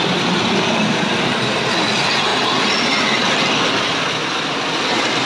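Tri-ang OO-gauge saddle tank model locomotive running along the track with two coal wagons: a steady whirr of its small electric motor and rumble of wheels on the rails, a little louder about two seconds in as it passes close by.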